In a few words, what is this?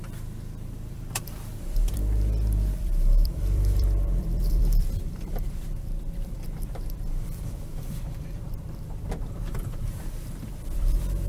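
van engine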